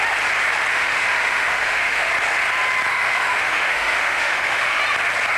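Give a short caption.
Theatre audience applauding, a dense, steady clapping for the cast at the curtain call.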